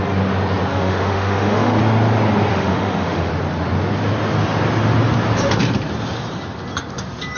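City street traffic: motor vehicles passing with an engine rumble that swells twice, then drops away about six seconds in, followed by a few light clicks.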